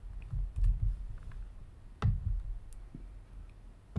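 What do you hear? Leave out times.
Computer mouse buttons clicking.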